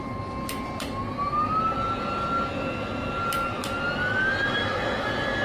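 BioLite CampStove 2's built-in combustion fan running with a faint, steady whine that steps up in pitch twice, about a second in and again about three and a half seconds in, each step just after a pair of button clicks: the fan being stepped up through its speed settings.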